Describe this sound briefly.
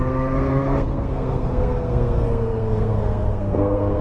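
Yamaha MT-09 with a remapped ECU, running under the rider as it pulls through the gears. The engine note climbs, drops sharply at each upshift and climbs again, several times over.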